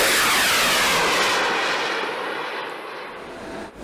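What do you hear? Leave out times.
Aircraft passing overhead.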